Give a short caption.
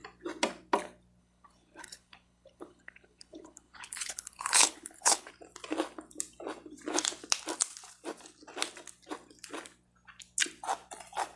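A person biting and chewing crisp raw lettuce leaves close to a clip-on microphone: crunching in bursts of bites and chews, with quieter stretches between.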